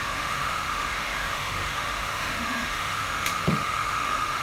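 Hair dryer running steadily. A single sharp click about three and a half seconds in, followed by a short knock.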